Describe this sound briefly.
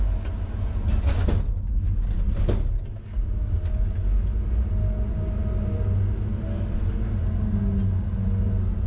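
Tigercat log loader's diesel engine and hydraulics running steadily, heard from inside the cab as a deep continuous rumble with scattered knocks as logs are handled.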